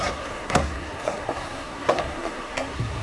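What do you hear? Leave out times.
A few scattered light clicks and taps of a screwdriver and wires against an electric shower's terminal block as the wires are undone.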